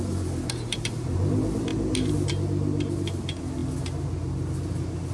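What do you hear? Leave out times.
A Nissan GT-R's engine idling behind the table with a steady, deep growl.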